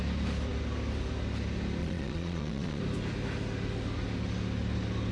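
Steady low mechanical hum of a running machine, even throughout, with a few faint clicks over it.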